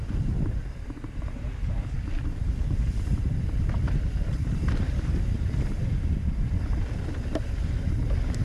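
Wind buffeting the microphone as a mountain bike rolls fast down a dusty dirt singletrack: a steady low rumble, with scattered sharp clicks and rattles as the bike goes over rough ground.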